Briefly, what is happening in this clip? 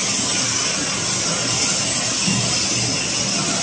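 Steady factory-floor background noise: an even hiss with a faint low hum beneath, with no distinct knocks or strikes.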